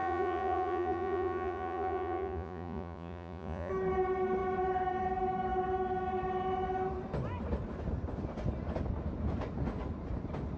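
Kalka–Shimla narrow-gauge toy train sounding two long, steady horn blasts as it departs. After the second blast, about seven seconds in, the wheels begin clicking over the rail joints as the train gets moving.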